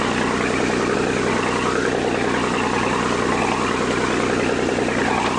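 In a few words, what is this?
boat engine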